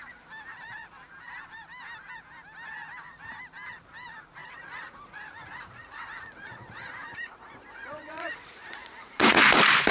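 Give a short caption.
A large flock of snow geese calling: a dense, overlapping chatter of many short, high honks.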